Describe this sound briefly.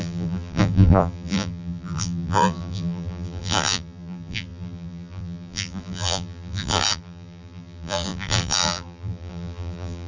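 Metal spoon clinking against a stainless steel mixing bowl and bottles being handled while seasonings are measured into the bowl: scattered sharp clinks and clicks.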